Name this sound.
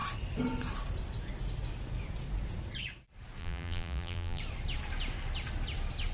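vegetable peeling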